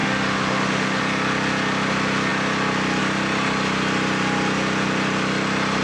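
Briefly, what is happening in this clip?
The Norwood HD38 bandsaw mill's engine running steadily.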